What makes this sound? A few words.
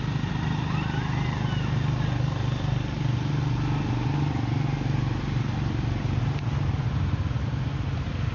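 engine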